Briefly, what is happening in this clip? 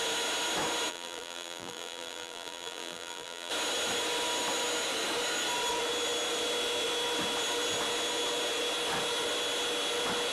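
Canister vacuum cleaner running, loud and steady, with a constant high whine over the rush of air.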